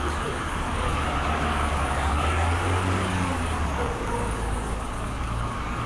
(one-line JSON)
{"title": "Andrei Mureșanu, Cluj-Napoca, Romania - Piata Ion Agarbiceanu", "date": "2016-08-13 21:21:00", "description": "A Saturday evening in the small park in Ion Agarbiceanu Square - traffic, restaurants and dogs barking.", "latitude": "46.76", "longitude": "23.61", "altitude": "368", "timezone": "Europe/Bucharest"}